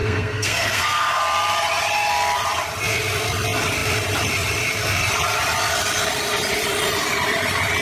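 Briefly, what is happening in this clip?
Table saw blade spinning free with a steady hum.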